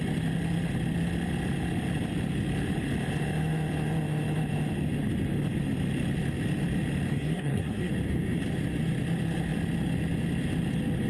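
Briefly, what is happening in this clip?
KTM 950 Adventure S's 942 cc V-twin engine running steadily under way.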